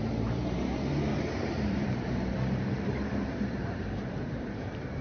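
A road vehicle's engine running close by, a steady low hum that eases off slightly near the end.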